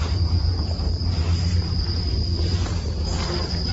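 Insects chirring steadily in one high, even tone, over a low steady hum.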